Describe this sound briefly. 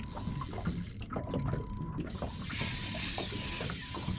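Spinning reel being cranked against a hooked fish, its gears and line roller giving a steady run of small mechanical clicks and ticks.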